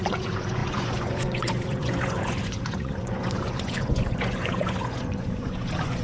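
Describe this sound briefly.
Kayak on the water: paddle strokes with water splashing and dripping, over a steady low hum.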